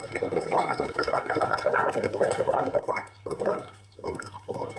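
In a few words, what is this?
bubbles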